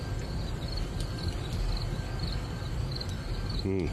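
Crickets chirping steadily, short repeated chirps a few times a second over a low background rumble, with a brief hummed voice falling in pitch near the end, the loudest moment.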